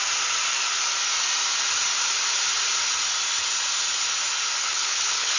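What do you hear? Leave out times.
Hand-held angle grinder running steadily with a constant whine, its disc grinding against steel, blunting the sharp cut-off ends of the anti-ice spikes set in a boot sole.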